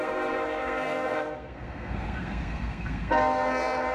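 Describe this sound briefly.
Norfolk Southern GE ES44AC locomotive's multi-note air horn blowing as the train passes.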